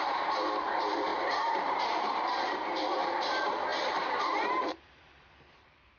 Sound effects > Human sounds and actions
Event gathering
people networking at event.
event, gathering, community